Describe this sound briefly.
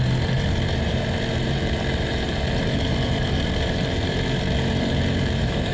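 Homemade RC model tractor running, its motor and gearing driving the PTO rotavator, whose rotor spins.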